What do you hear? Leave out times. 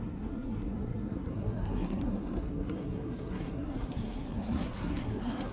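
Steady wind and water noise around a fishing kayak on choppy open water, with a faint steady low hum underneath.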